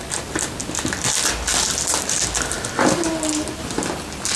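Crinkling and rustling of packaging with scattered small clicks and scrapes as a Samsung Galaxy Note10+ retail box is unwrapped and opened by hand.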